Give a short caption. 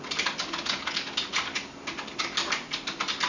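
Typing on a computer keyboard.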